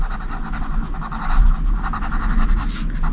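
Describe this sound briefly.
Magenta Prismacolor Premier coloured pencil scratching on the paper of a colouring book in runs of quick shading strokes, with short pauses between them.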